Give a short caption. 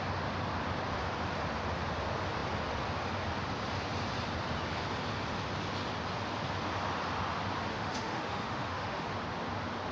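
Steady rushing background noise outdoors, even throughout, with no animal calls or distinct impacts.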